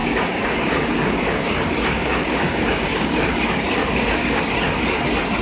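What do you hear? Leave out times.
Multi-unit sheet-fed offset printing press running: a steady, unbroken rushing machine noise.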